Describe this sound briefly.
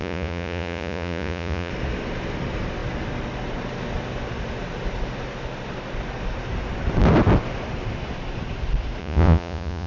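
Steady din of a running bagging plant's machinery.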